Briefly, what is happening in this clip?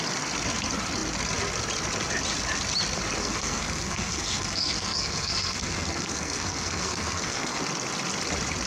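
Shallow stream water trickling steadily over stones.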